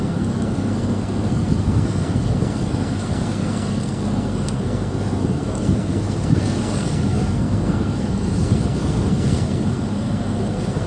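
Wind buffeting the microphone in a steady low rumble on a sailboat under way, with the sea washing past the hull.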